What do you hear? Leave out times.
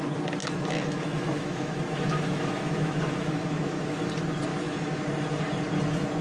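Running noise inside a moving Düsseldorf Airport SkyTrain car, a suspended monorail: a steady hum with several held tones from the drive, with a few light clicks and knocks.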